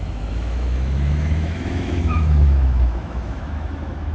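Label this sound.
road traffic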